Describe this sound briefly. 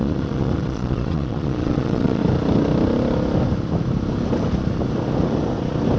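Enduro motorcycle engine running under way, its pitch rising and dropping several times as the throttle and gears change.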